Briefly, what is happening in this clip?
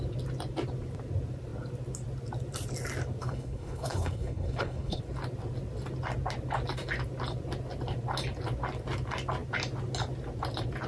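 Close-miked chewing of karaage (Japanese fried chicken) topped with mentaiko mayonnaise: bites and steady chewing full of small crunches and wet mouth clicks, over a low steady hum.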